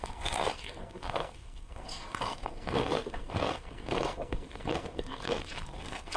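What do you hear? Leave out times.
Crunching and chewing of crispy deep-fried shrimp-and-pork wontons, bite after bite, close on a clip-on microphone.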